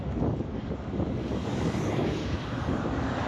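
Highway traffic going past, with a bus engine growing louder as it approaches in the second half.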